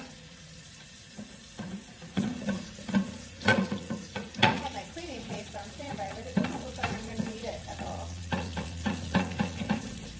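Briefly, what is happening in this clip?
Kitchen tap running onto a glass microwave turntable plate in a stainless steel sink while it is scrubbed with a Norwex Envirosponge, with frequent sharp clicks and knocks as the plate is handled.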